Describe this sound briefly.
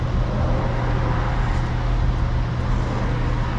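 Steady low machine hum with an even hiss of shop background noise, and a few faint light clicks.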